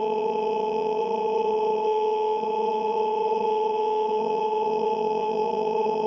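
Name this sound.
scream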